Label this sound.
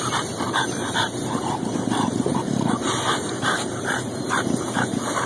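puppy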